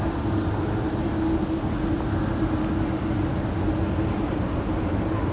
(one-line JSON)
{"title": "Anderlecht, Belgium - Verheydenstr walk5 gravel path leading to Jacque Brel metro", "date": "2016-10-15 15:27:00", "description": "This part of Verheydenstr has been made into a crunchy gravel path with lines of trees. A boy is frustrated by his dog refusing to give up the ball to throw again. Traffic gets louder nearer the Metro station.", "latitude": "50.85", "longitude": "4.32", "altitude": "37", "timezone": "Europe/Brussels"}